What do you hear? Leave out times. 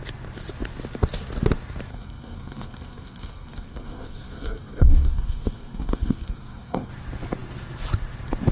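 Close-miked scratching, crinkling and sharp taps on small objects, coming irregularly.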